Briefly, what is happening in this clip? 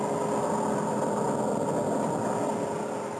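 Wood-gas flare from a wood gasifier burning a large volume of producer gas at the mouth of a 6-inch pipe: a steady rushing roar with a steady hum underneath.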